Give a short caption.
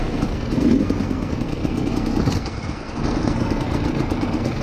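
Enduro dirt bike engine running under load on a forest trail, its note rising and falling repeatedly as the throttle is opened and closed, with a few brief drops when the rider backs off.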